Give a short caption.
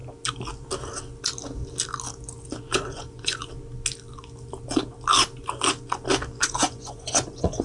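A person chewing crunchy raw vegetables and fruit.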